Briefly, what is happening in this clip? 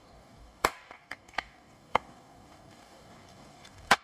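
Small axe splitting a firewood log on a chopping block.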